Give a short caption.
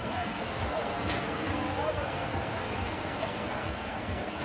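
Fire engine's diesel engine running as the truck pulls away and drives off, under a steady murmur of crowd voices.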